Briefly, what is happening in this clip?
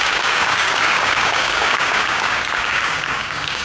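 Audience applauding.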